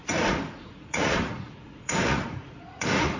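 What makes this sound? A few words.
blender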